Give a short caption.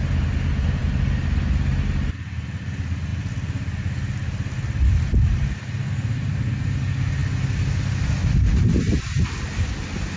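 Small engine of a power sprayer pump running steadily, a low hum.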